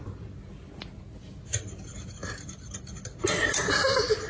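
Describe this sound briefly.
Metal teaspoon clinking and scraping against a ceramic mug while stirring sugar into coffee.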